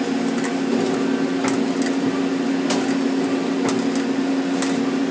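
Nakamura-Tome TMC15 CNC lathe powered up and idling between moves: a steady low machine hum, with a handful of faint ticks about a second apart.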